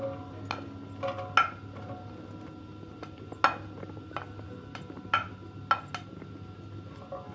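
Sliced onions dropping into a nonstick frying pan, then a few sharp, irregular clinks and knocks of cookware against the pan, each leaving a brief metallic ring.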